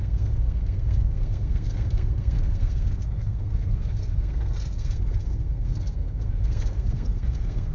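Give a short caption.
Vehicle driving on a wet road, heard from inside the cab: a steady, loud low rumble of engine and tyres.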